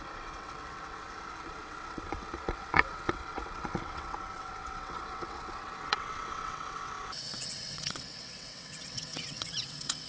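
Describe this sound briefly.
A boat's motor running with a steady hum, with scattered knocks and clunks on the boat.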